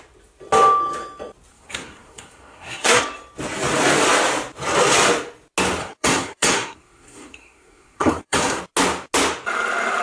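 Steel parts being handled on a metal workbench: sharp metal clanks, the first with a brief ring, stretches of scraping, and runs of short knocks. About nine and a half seconds in, a drill press starts running steadily.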